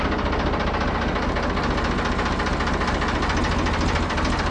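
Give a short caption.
Ford three-cylinder diesel tractor engine running steadily after being started, with an even, rapid beat.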